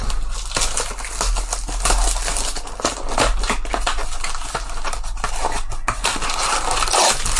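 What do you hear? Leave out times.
Trading-card pack wrappers being torn open and crumpled, a dense run of tearing and crinkling in bursts.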